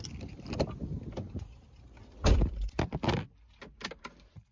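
Knocks and clicks from inside a car, with one heavy thump about two and a half seconds in, like a car door shutting, then a few sharp clicks.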